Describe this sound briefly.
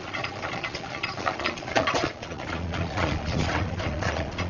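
Engines running.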